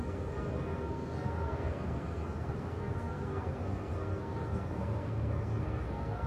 Gdyńskich Kosynierów, Danzig, Polen - Ulica Gdyńskich Kosynierów, Gdańsk - different sirens
Ulica Gdyńskich Kosynierów, Gdańsk - different sirens. [I used Olympus LS-11 for recording]